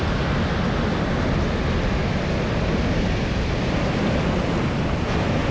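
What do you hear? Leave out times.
Storm surf breaking and washing up the sand, a steady rush that swells each time a wave breaks, with gusts of wind rumbling on the microphone.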